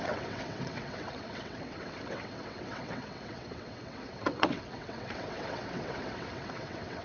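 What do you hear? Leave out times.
Stream water running steadily, with a few short knocks.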